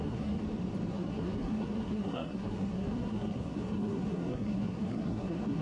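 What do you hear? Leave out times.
Steady road and engine noise heard inside a moving car's cabin at highway speed, a constant low hum with tyre rumble.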